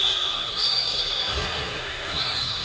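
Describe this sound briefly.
Basketball game sounds in a gym: the ball bouncing on the hardwood court with a few sharper knocks, short high sneaker squeaks, and distant voices carrying in the large hall.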